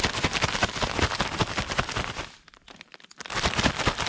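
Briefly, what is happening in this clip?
Plastic zip-top bag of fish pieces and coating mix being shaken hard: fast, irregular crinkling and rattling.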